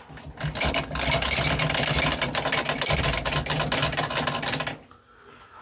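Metal lathe running, with a rapid mechanical clatter over a steady hum for about four seconds, starting about half a second in and stopping near the end.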